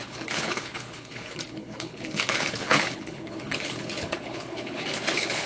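Christmas wrapping paper rustling and crinkling as a present is unwrapped and the cardboard box inside is handled, with irregular crackles, the loudest about three seconds in.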